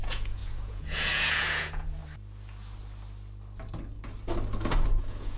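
Hand work on a sheet-steel PC case: a screwdriver turning a screw with fast clicks at the start, then a scrape about half a second in, and a few knocks with one loud clunk near the end.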